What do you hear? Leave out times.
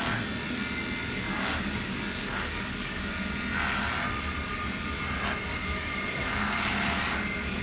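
Electric dog-grooming clippers running with a steady buzz as they shave a dog's coat.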